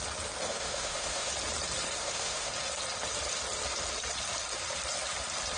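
Walleye chunks frying in a big pan of vegetable oil: a steady sizzle of bubbling hot oil.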